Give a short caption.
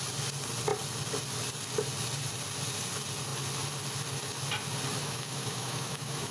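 Diced ham, hot dog and chicken sizzling steadily in oil in a nonstick frying pan, stirred and tossed with a wooden spatula that scrapes and taps against the pan.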